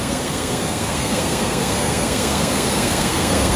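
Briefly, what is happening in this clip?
Waterfall and mountain stream rushing over rocks.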